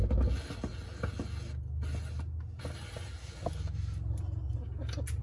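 A few faint, scattered clicks and taps of a socket wrench working the drive shaft center support bearing nuts, over a steady low hum.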